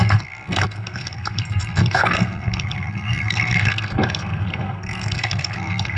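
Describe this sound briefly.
Fat bike rolling along a snow-packed trail: a steady low rumble of the wide tyres on snow and the bike shaking.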